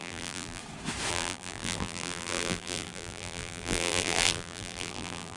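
Fabric rustling as a sleeping bag is pulled on and shifted about, in several short rustles, the longest about three and a half seconds in.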